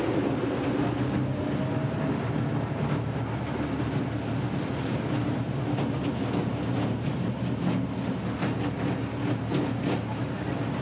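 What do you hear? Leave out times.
Vaporetto water bus's diesel engine running steadily under way, with the rush of water churned up in its wake.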